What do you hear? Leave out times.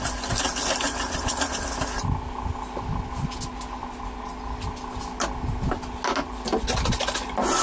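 Steel cleaver blade being rubbed over a wet sharpening stone: irregular metallic scraping and clinking as the blade is worked back and forth.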